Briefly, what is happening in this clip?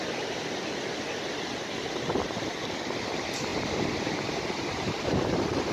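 Gokak Falls in flood: a steady roar of a large volume of water pouring over the falls.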